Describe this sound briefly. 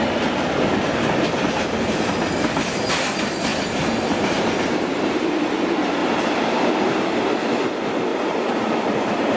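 Freight train of sliding-wall and tank wagons rolling past close by behind a Class 189 electric locomotive: a steady loud rumble of wheels on rail with clickety-clack over the rail joints.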